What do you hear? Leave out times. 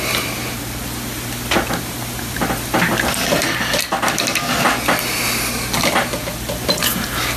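Inch-pound torque wrench ratcheting and clicking as it tightens the rocker box nuts on a Harley-Davidson Shovelhead cylinder head to 145 inch-pounds, with metal clinks of the socket on the nuts. Irregular sharp clicks come in clusters over a steady low hum.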